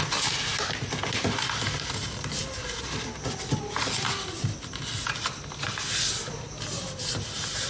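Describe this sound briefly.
Sheet of paper being folded and creased by hand: irregular rustling and crinkling, with sharp brushing strokes as the folds are pressed flat.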